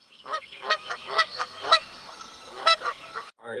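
A bird calling five times in short calls: four in quick succession about half a second apart, then one more about a second later, over a faint steady hiss.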